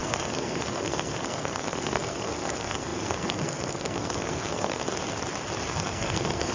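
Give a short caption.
Steady hiss of rain falling, mixed with rough surf washing onto the shore.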